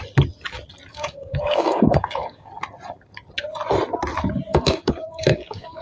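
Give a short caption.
Two people eating rice and vegetable curry with their hands: close, wet chewing and lip-smacking, with fingers squishing rice in the trays, heard as a stream of short irregular smacks and clicks.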